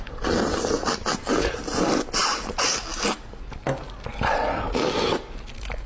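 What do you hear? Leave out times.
Close-miked eating of a large fish head: a steady run of wet chewing, lip smacking and sucking sounds.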